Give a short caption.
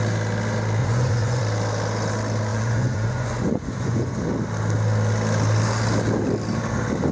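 Yanmar three-cylinder diesel engine of a 2008 John Deere 1445 Series II mower running steadily at a constant speed.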